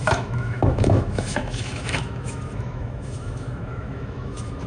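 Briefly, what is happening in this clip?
Cardboard sunglasses box and its case being handled: irregular taps, clicks and rustles as the box flaps are opened and the case is taken out and opened, with a low steady hum underneath.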